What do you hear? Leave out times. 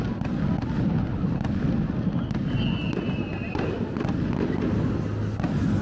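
Fireworks going off over the beach in a continuous run of sharp bangs and crackles, with people talking close by.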